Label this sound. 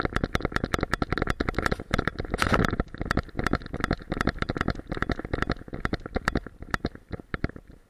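camera mount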